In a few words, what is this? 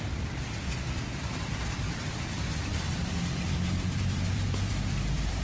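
vehicle engine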